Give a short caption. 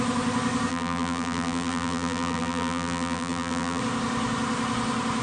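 Steady machine hum with the hiss of air from a gravity-feed paint spray gun spraying a car's body panels; the hiss swells and fades in spells as the trigger is worked.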